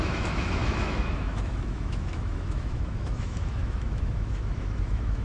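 Steady outdoor city rumble of a passing vehicle, its hiss dying away about one and a half seconds in, with faint footsteps ticking on the paved path.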